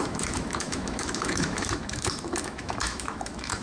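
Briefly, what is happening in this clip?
Parts of a Transformers Masterpiece Optimus Prime action figure clicking and snapping as the forearm panels and hands are worked by hand.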